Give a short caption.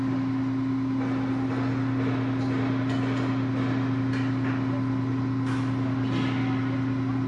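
Heavy diesel engine of a fire appliance running at a constant speed, a steady low drone, as the 64m turntable ladder is held extended.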